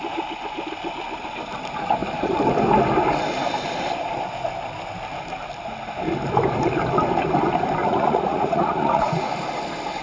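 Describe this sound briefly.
Scuba diver breathing through a regulator underwater, heard through the camera housing.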